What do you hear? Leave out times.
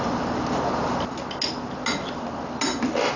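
Steel combination wrench clinking against nuts and threaded studs while nuts on an alternator hub are tightened.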